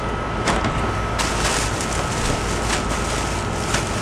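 Thin plastic garbage bag rustling and crinkling as clothes are handled inside it, louder from about one and a half seconds in, over a steady background hum with a faint high whine.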